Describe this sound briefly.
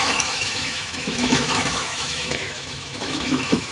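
A spatula stirring paneer cubes and peas through thick masala in a nonstick kadai: soft wet, squelching scraping, with about eight separate knocks of the spatula against the pan.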